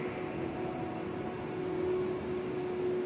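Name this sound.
train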